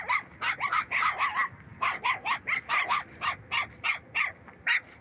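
Puppy yelping over and over in short, high cries, about three to four a second.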